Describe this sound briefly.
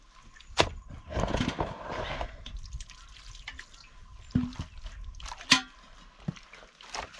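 A wet earthen floor being smeared and patted by hand with mud plaster, a busy run of small wet scrapes and taps.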